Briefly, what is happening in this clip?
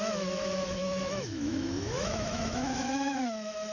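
Radio-controlled model airplane's motor and propeller heard from on board in flight, the pitch rising and falling with the throttle.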